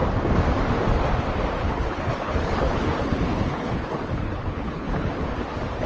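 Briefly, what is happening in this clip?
Sea waves washing against shoreline rocks, a steady rushing noise, with wind buffeting the microphone.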